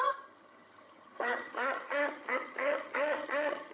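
Recorded duck quacking, played back: a run of about eight quacks at roughly three a second, starting a little over a second in.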